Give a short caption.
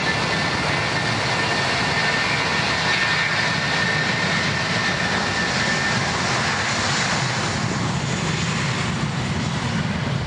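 Airbus A320 jet engines spooling up and running at takeoff power.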